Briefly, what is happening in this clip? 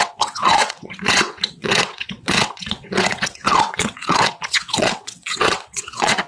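Close-miked chewing of raw Styela plicata (water sea squirt): a continuous run of quick, sharp, clicking bites and chews, pausing only briefly between mouthfuls.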